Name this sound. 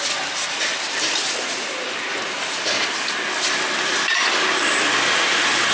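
food preparation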